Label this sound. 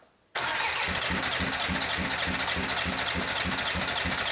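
diesel engine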